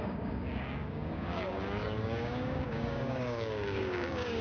Free practice ... part two ... Melbourne Loop ... mixture 990cc four strokes an d500cc two strokes ...